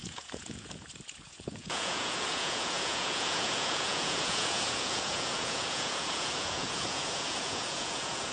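Steady loud rush of surf and wind at a lava ocean entry, where molten lava pours off a sea cliff into the sea. It starts abruptly about one and a half seconds in and cuts off sharply just before the end. Before it comes an uneven, gusty noise.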